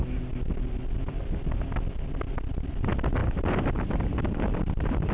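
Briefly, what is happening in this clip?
Heavy wind buffeting the microphone over the steady running of a tow boat's engine and the rush of its churning wake.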